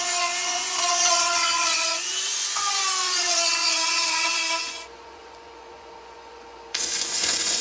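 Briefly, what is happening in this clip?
A small handheld rotary tool whines at high speed while grinding steel.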